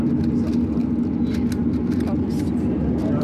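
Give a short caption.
Cabin sound of a Class 156 Super Sprinter diesel multiple unit under way: a steady drone from the underfloor diesel engine over the continuous rumble of wheels on rail, with scattered clicks and rattles.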